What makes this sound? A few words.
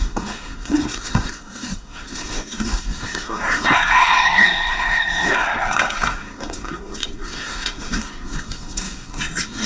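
rooster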